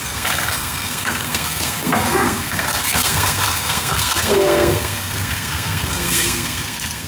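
Thin red sauce sizzling in a nonstick frying pan while a wooden spatula stirs it, with several short scrapes and taps of the spatula against the pan.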